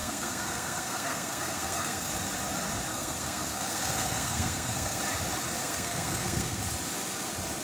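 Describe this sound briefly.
Tsunami surge water rushing and churning as it floods over the shore and around trees, a steady loud rush with a low rumble.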